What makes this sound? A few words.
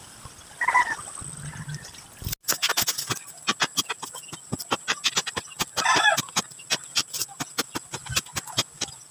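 digging tool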